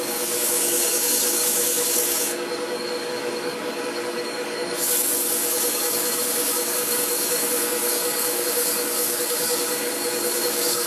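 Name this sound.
lathe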